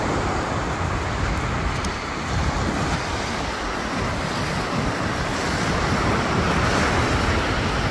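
Small waves breaking and washing up on a sandy beach, with wind buffeting the microphone. The surf swells a little louder about two-thirds of the way through.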